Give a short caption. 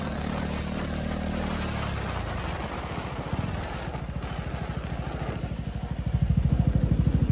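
Motorcycle engine running with wind rushing past during a ride through city traffic.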